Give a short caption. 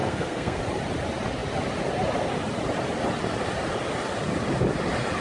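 Storm wind buffeting the microphone over the continuous wash and rumble of heavy surf breaking against a harbour wall, in gusts that come and go.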